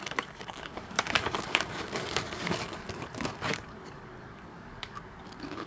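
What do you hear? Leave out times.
Lay's potato chips crunching as they are chewed close to a clip-on lavalier microphone, in irregular clusters of crisp cracks.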